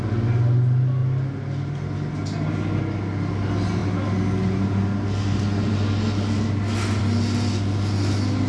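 MTR East Rail Line MLR electric train pulling out of a station: a steady low hum from the traction equipment, with motor tones that rise in pitch near the end as the train picks up speed.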